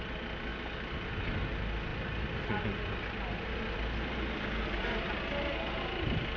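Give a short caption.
Forklift engine running steadily as it takes on and carries a load.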